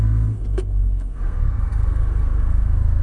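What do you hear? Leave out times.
Inside a moving car: a heavy low rumble with a faint whine over it from the rear differential, the noise that worn internal differential bearings make while driving.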